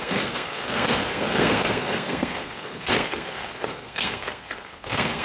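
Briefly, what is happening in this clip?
Footsteps and brushing through dense undergrowth: dry leaves and twigs rustling, with sharp snaps and cracks at irregular intervals.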